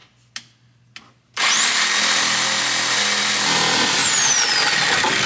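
Reciprocating saw starting up about one and a half seconds in and cutting through a wooden 2x4. Its motor whine rises at the start, holds steady, then drops in pitch near the end as the saw slows.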